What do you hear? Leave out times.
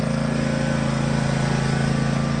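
John Deere S240 riding mower's engine running steadily as the mower is driven.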